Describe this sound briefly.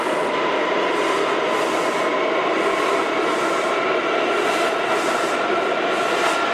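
R179 subway train running alongside the platform as it pulls out: a steady rush of wheel and rail noise with a whine from its propulsion motors and light clacks of wheels over rail joints.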